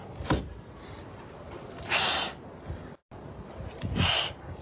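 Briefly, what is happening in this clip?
Two frightened tabby kittens hissing defensively.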